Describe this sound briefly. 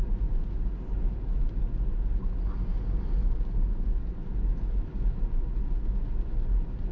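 Steady low road rumble and tyre noise heard inside the cabin of a Tesla Model S Plaid driving on a wet road in the rain.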